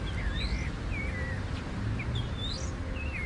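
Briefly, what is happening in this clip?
Birds chirping in short, separate sweeping notes over a steady low rumble of outdoor background noise.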